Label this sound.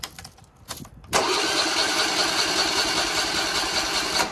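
engine starter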